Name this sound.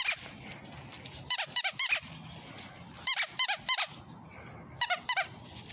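squeaky toy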